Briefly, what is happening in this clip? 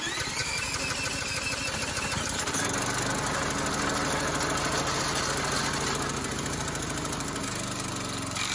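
Small Harbor Freight gas engine being cranked with a cordless drill.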